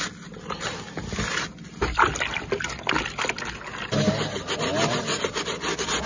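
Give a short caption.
Paper towel scrubbing a cushion with soapy water.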